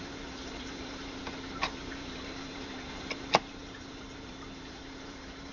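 Steady low hum with a hiss, and a few light clicks of a screwdriver working on the belt guard bolt of an air horn compressor as the guard is fastened on. The sharpest click comes about three and a half seconds in.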